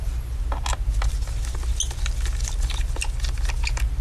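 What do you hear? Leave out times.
Scattered light clicks and taps as gloved hands handle small screws and a screwdriver against a laptop's plastic bottom cover, over a steady low hum.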